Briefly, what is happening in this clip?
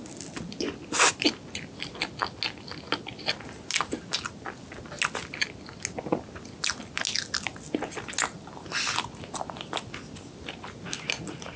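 A person eating soft hazelnut chocolate cake close to the microphone: chewing with many irregular, sharp, sticky mouth clicks.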